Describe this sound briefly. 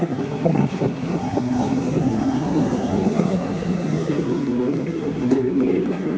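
Snowmobile engine running hard, heard close up from on board while it travels down a groomed ski slope.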